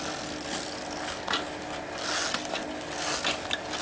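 A small bicycle ridden slowly over rocks: irregular ratcheting clicks from its freewheel and chain, with short scrapes of tyres on stone, the longest about two and a half seconds in.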